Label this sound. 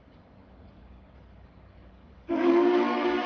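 steam whistle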